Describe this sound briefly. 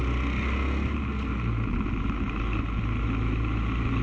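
Motorcycle engine idling at a stop.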